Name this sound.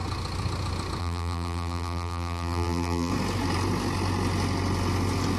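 backhoe engine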